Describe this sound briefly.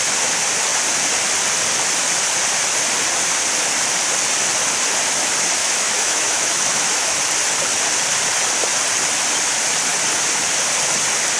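Water pouring over a concrete check dam (sabo dam) into the pool below: a steady, even rush.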